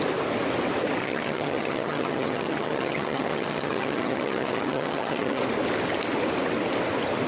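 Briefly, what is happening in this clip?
Fast-flowing river rushing over rocks: a steady, even rush of water.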